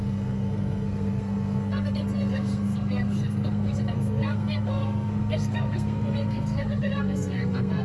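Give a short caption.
Tractor engine running at a steady pitch, heard from inside the cab as a constant low drone.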